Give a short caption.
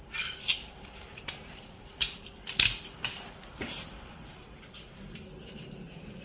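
Boning knife working around the bone of a lamb leg: faint scraping and a handful of sharp clicks as the blade meets the bone, over a low steady hum.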